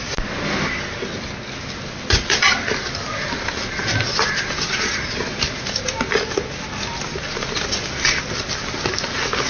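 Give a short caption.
Hands squeezing, crumbling and sifting fine white powder with crumbly chunks: soft continuous crunching and pattering of falling powder, with a few sharper crunches.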